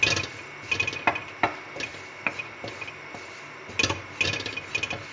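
Wooden spatula scraping and stirring a crumbly butter-and-flour roux around a metal pan, in a series of irregular strokes as the flour is cooked in the butter.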